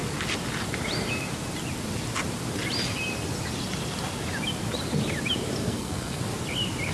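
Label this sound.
bird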